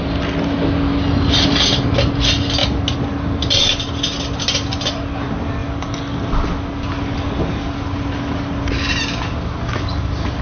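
A spoon clinking against a ceramic bowl of almond tea: a run of light clinks in the first half, over a steady low hum.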